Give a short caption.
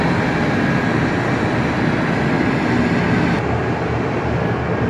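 Steady running of heavy diesel port machinery: an excavator-type material handler's engine and hydraulics working a log grapple, with a terminal tractor's engine moving log trailers. A steady hum runs under it, with a couple of brief knocks.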